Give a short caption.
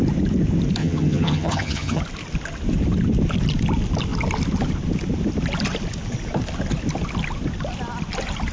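A small boat's motor running steadily under way, with water washing and splashing along the hull.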